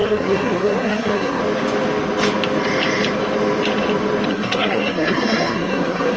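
A steady electric machine hum, with a few light metallic clicks and taps from about two and a half to five seconds in.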